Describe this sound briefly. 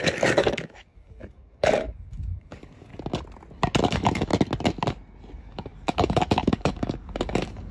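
Irregular bursts of crunching, clattering handling noise.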